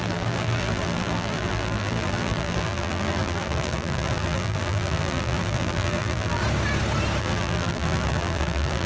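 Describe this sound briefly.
Miniature park train running along its track, heard from aboard.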